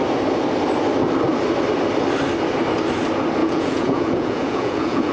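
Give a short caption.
Vintage Kotoden 1000 and 5000 series electric train running along the line, heard from inside the cab.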